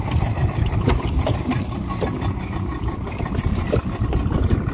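Low, uneven rumble of a small open boat on choppy sea: water lapping against the hull and wind on the microphone, with a few faint splashes.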